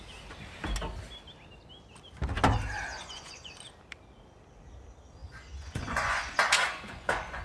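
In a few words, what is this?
metal roofing sheet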